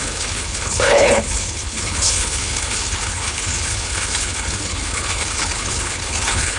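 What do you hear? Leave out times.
Gravy sizzling and bubbling in an aluminium kadhai over high heat while a slotted steel spoon stirs it: the cornflour slurry is thickening the sauce.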